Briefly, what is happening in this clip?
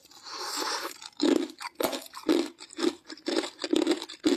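Hard clear ice being crunched between the teeth.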